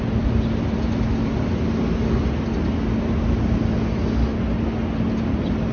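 Steady city traffic noise with a constant low hum.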